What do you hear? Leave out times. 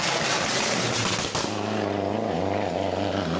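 Lancia Delta Integrale rally car's turbocharged four-cylinder engine running hard through a bend.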